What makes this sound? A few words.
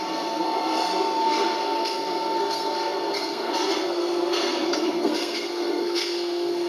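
stator dismantler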